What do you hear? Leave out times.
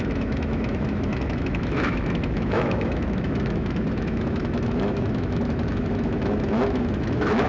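Many sport motorcycle engines idling together in a tightly packed group, a loud steady drone.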